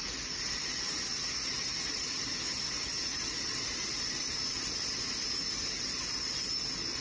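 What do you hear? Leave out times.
Compressed air hissing loudly from the air brake connection between a diesel locomotive and a coach, with a steady high whistle.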